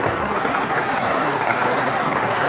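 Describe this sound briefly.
Steady wind rush over a helmet-mounted camera on a motorcycle riding at road speed.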